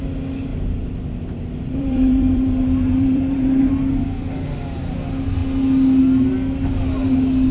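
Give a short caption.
Volvo excavator's diesel engine and hydraulics working, heard from inside the cab, the engine note swelling and easing with load as the bucket dumps into a truck and the machine swings back.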